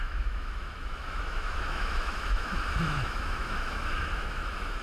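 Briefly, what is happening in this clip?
Heavy surf breaking and washing over coastal rocks, a steady rushing wash.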